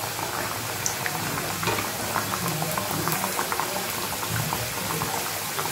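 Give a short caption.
Samosas deep-frying in oil over a low flame: a steady soft sizzle and bubbling, dotted with many small crackles.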